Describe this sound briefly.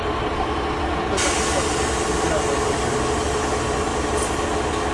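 Mercedes-Benz O560 Intouro coach's diesel engine heard from inside the cabin as the bus comes to a halt at a stop.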